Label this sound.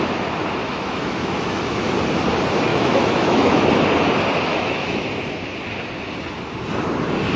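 noise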